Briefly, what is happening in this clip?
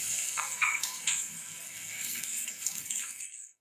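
Sliced onions and garlic paste sizzling in oil on a tawa griddle, with a few scrapes of a silicone spatula stirring them.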